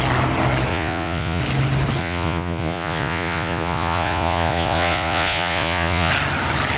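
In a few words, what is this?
propeller aircraft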